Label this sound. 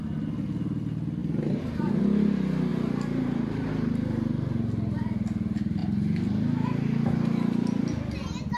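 motorcycle engine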